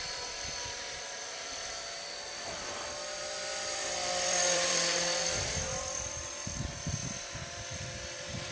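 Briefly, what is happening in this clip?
Electric 450-size RC model helicopter with a Bell 206 Jet Ranger scale body flying past: a steady high-pitched motor and rotor whine that swells louder and bends in pitch each time it passes, several times over.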